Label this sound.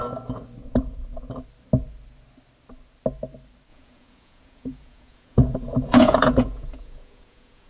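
shotgun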